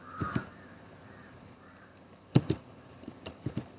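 Computer keyboard keystrokes: one sharp key press a little past halfway, then a few lighter taps close together. A brief faint sound is heard in the first second.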